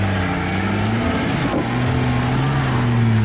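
Nissan Patrol 4x4's engine working under load as it drives through a deep muddy rut, its pitch rising and falling with the throttle and dipping briefly about one and a half seconds in, over a steady hiss.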